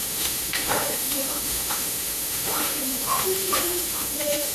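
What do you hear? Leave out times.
Sausage pieces sizzling steadily in a hot pot, with a utensil clicking and scraping against the pot as they are cut up.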